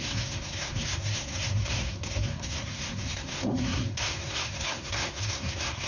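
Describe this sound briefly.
Fingertips scrubbing shampoo lather into a wet scalp and Marley twists: soft rubbing in quick, repeated strokes.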